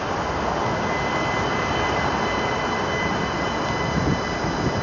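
Distant rumble of an approaching Belgian electric multiple unit, with a thin steady high whine over it. Wind buffets the microphone a few times near the end.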